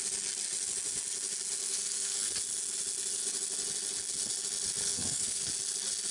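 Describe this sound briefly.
Electric arc welding: the steady, even crackling hiss of the arc laying a weld, with a low steady hum beneath it.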